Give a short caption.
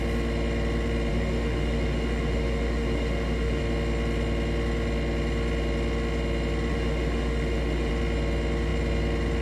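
Steady mechanical hum of a running room appliance, holding several fixed tones without change.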